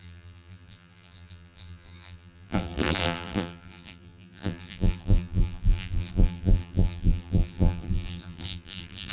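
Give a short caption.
Paper handled by hand for a collage.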